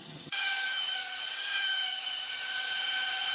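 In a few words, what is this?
router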